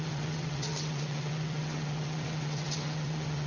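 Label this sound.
metal shredder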